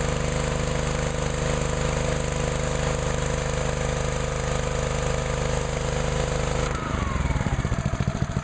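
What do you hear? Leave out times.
Honda-engined Ryobi 3,100 PSI gas pressure washer running at an uneven idle.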